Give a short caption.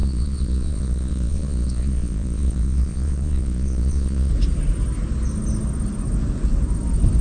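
Steady low rumbling outdoor background noise, with a few faint, short high chirps.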